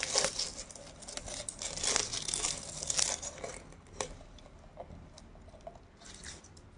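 Dried ginkgo leaves crackling and crunching as they are crushed by hand and fed into a bottle. The crunch is the sign of fresh leaf. The crackling is dense for the first three or four seconds, then thins to scattered clicks.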